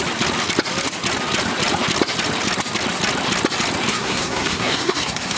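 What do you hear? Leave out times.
Ruston Hornsby OK 5½ hp stationary engine running steadily: a rapid mechanical clatter of valve gear and side shaft.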